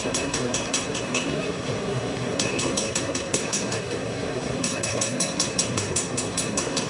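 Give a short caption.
Disposable dental mask production machine running, with a rapid, even mechanical clicking over a steady hum.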